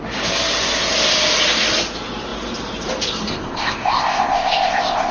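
Kitchen tap running hard for about two seconds, then a gentler flow, with water filling a cup from about four seconds in.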